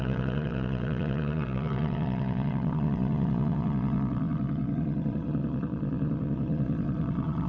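A 2022 Ford Mustang GT's 5.0-litre Coyote V8 idles steadily just after a cold start, heard through a Corsa Xtreme active cat-back exhaust with an X-pipe. The idle is deep and even, with no revving.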